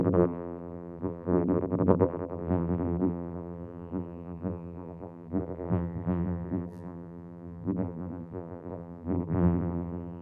Montreuil, France - Sound of Fireworks on Bastille Day
Commemoration of the Bastille Day in Paris, 2016.
Sound of fireworks heard in Montreuil.
Zoom H4n
13 July, 23:59